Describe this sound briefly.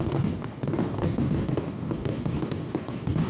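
Aerial fireworks display in a dense barrage: shells bursting in rapid, overlapping bangs and pops with no pause.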